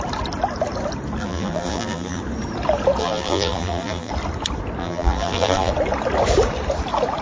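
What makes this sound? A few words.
river water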